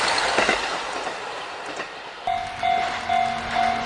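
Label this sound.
train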